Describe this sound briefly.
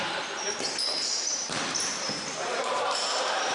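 Futsal play echoing in an indoor sports hall: ball kicks and bounces, shoe squeaks and players' shouts.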